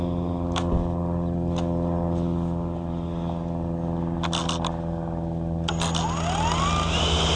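DJI Air 3 drone starting up: a faint steady low hum with a few sharp clicks, then near the end a rising whine that levels off into a steady high tone as the motors spin up.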